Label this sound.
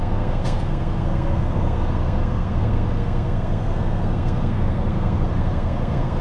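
truck engine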